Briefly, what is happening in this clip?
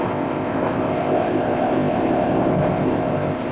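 Mini excavator running while it digs a trench, its engine and hydraulics giving a steady hum with a held tone.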